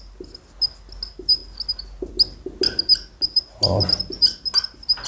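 Marker pen squeaking on a whiteboard as words are written: a rapid run of short, high squeaks with soft scratching strokes between them.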